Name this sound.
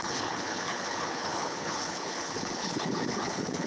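vehicle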